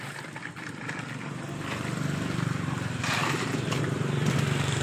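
A low, steady engine-like drone that builds up and grows louder over a few seconds, with a brief scraping rush about three and a half seconds in.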